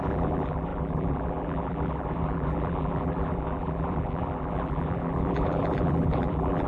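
Steady low rumble of wind buffeting the microphone on a moving bicycle, mixed with road noise, swelling louder about five and a half seconds in.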